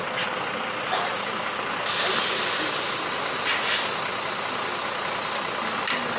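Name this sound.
bus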